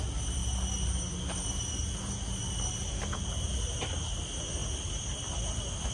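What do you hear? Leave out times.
Steady high-pitched insect whine from the surrounding tropical vegetation.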